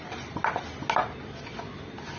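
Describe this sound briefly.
Ridged rolling pin rolling flatbread dough across a round wooden board: a faint steady rubbing.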